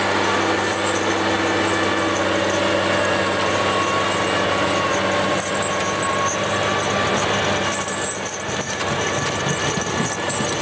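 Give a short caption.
Ponsse forestry forwarder's diesel engine running steadily under load as the machine drives through deep snow, with a high squeal that wanders in pitch.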